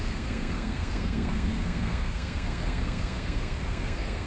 Taipei Botanical Garden - Hot and humid afternoon
Hot and humid afternoon, in the Botanical Garden, Sony PCM D50 + Soundman OKM II
Taipei City, Taiwan